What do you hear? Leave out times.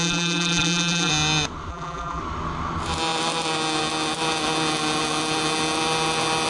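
Pulsed MAG welding arc from an EWM Picomig 305 Puls inverter welding 3 mm steel: a steady, even buzzing hum without spatter.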